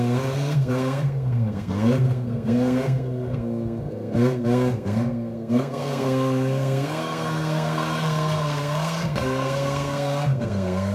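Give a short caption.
Maruti Suzuki Gypsy 4x4's engine revving hard under load, its pitch rising and falling again and again as it crawls up a rocky slope.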